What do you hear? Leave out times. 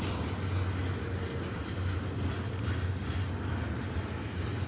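Double-stack intermodal train's well cars rolling past close by: loud, steady noise of steel wheels running on the rails.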